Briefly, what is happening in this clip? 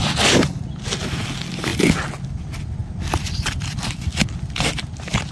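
A hand brushing and scratching away dry, loose soil in quick rasping strokes.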